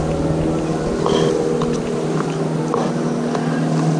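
Steady low mechanical hum like a distant motor, with a few light clicks, the sharpest about one second and three seconds in.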